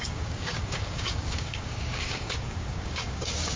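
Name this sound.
wrench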